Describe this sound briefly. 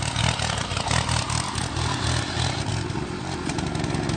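Small walk-behind petrol power tiller running steadily, its rotary tines churning through wet paddy mud.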